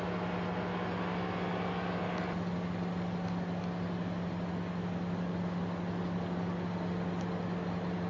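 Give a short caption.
Paramotor engine and propeller droning steadily in flight.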